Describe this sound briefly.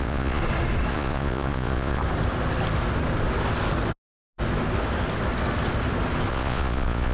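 Low, steady rumble of boat engines on the water, with wash and wind buffeting the microphone.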